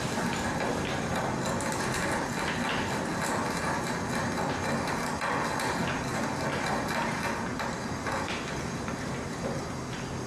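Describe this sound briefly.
Traditional French hand brace boring into a wooden board, the twist bit cutting wood as the brace is cranked round, with irregular clicks and creaks throughout.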